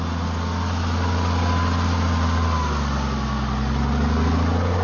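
Mercedes G-Class (W463) 3.5-litre turbodiesel engine running under load off-road. Its pitch dips about three seconds in and climbs again, with a thin whine above the engine note.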